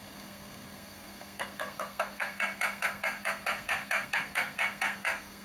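An Indian ringneck parakeet making a rapid, even run of sharp clicks, about five a second for nearly four seconds, starting about one and a half seconds in.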